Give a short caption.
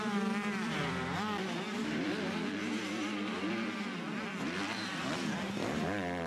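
Several motocross bikes running together, their engines revving up and down over one another in overlapping waves.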